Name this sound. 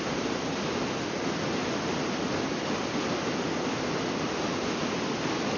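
rushing water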